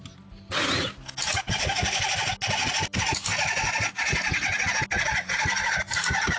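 Hacksaw cutting across a wooden block clamped in a vise: back-and-forth rasping strokes with brief breaks where the stroke turns, starting about a second in.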